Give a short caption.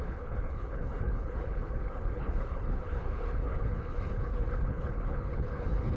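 Steady rush of wind and road rumble on a bicycle-mounted camera's microphone while riding on pavement, with a steady hum underneath.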